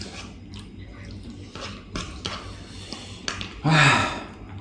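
People eating at a table: faint clicks of spoons and forks on plates and some chewing, with a louder short breathy gasp from one of the eaters about four seconds in.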